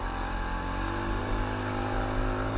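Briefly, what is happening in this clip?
ATV engine heard from a camera mounted on its rack, revving up and easing off over and over as the quad rides.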